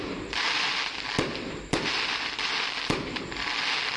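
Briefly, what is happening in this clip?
Aerial fireworks bursting one after another.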